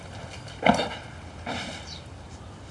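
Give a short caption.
Scattered short scrapes, rustles and taps of hand work with a notebook, pencil and tools, over a faint steady background.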